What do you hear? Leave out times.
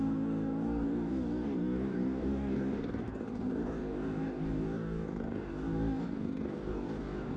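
KTM EXC 300 two-stroke enduro bike engine revving up and down under load on a rough uphill climb.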